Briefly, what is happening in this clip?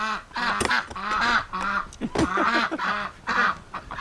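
A flock of ducks and geese calling as they are fed: a rapid, overlapping run of loud quacks and honks.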